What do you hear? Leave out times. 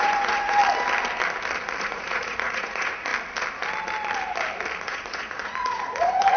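Audience applauding and cheering, with long, high, drawn-out cheers held over the clapping.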